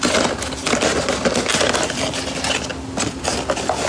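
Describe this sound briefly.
Logitech G102 mouse packaging being opened and handled.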